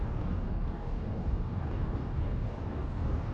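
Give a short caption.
Steady outdoor street background noise with a low rumble, with no clear single event.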